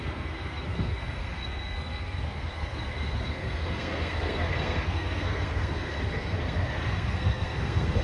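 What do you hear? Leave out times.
Jet airliner engines.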